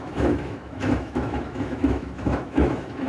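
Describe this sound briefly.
Front-loading washing machine tumbling a wet load: a steady motor hum with frequent knocks and sloshes as the clothes and water turn in the drum.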